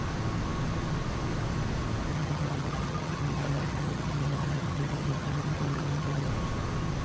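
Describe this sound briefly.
Steady flight deck noise of a Boeing 787 on approach: an even, low rush of air with a faint steady high tone above it.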